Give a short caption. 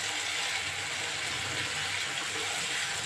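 Spice paste of ground onion, ginger-garlic and powdered spices sizzling and crackling steadily in hot oil in a non-stick pan as it is fried down (bhuna) until the oil separates.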